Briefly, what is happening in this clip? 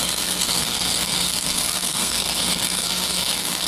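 Lincoln Weld Pack 100 wire-feed welder arc sizzling steadily and without a break while a weld bead is run along an angle joint between two pieces of flat bar.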